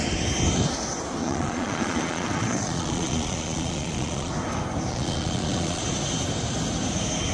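Turboprop aircraft engines running steadily at an airport apron: a constant rush of engine noise with a faint high whine. Between about one and five seconds in, a slowly sweeping, hollow swish moves through the noise.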